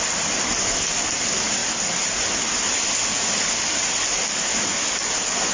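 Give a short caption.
Heavy rain falling in a steady downpour.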